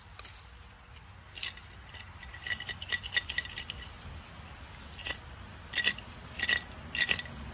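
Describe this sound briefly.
A metal hand scraper tapping and scraping against a buried ceramic pot among dry twigs and leaves: sharp knocks and ringing clinks come in quick clusters, with rustling and snapping of brush.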